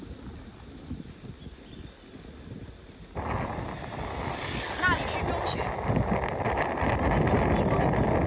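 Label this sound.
wind noise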